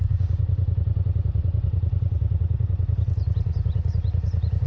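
A steady low mechanical drone with a fast, even pulse, like an engine running, with a run of short high chirps about three seconds in.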